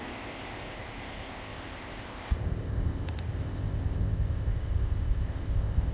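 Steady hiss of heavy rain for about two and a half seconds, then a sudden change to the low rumble of a car driving on wet roads, heard from inside the taxi's cabin.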